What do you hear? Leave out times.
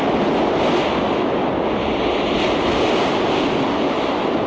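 Yasur volcano's crater vent erupting.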